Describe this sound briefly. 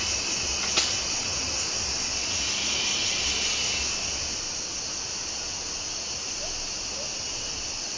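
Steady, high-pitched chorus of rainforest insects.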